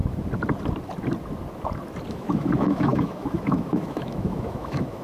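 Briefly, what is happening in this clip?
Water lapping and splashing around a sea kayak as it is paddled along, with many small, irregular splashes over a dull, steady wash of water.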